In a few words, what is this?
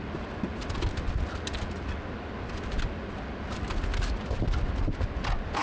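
cordless drill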